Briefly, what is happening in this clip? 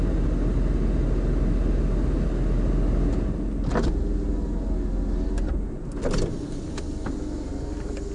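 Steady low rumble of a stopped car idling, heard from inside the cabin.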